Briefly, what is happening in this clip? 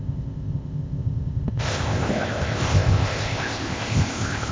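Steady low drone of a river passenger launch's engine.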